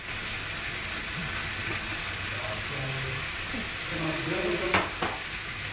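Food sizzling steadily in a frying pan, with two sharp knocks near the end.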